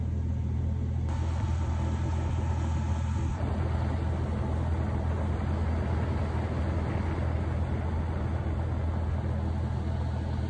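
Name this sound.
outboard motor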